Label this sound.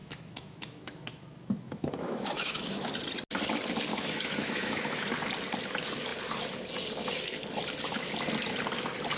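shower sprayer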